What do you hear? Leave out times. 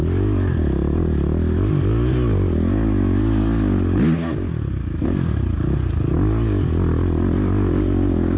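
Enduro dirt bike engine at race pace, heard from a camera aboard the bike, revving up and down constantly, with clatter and scraping.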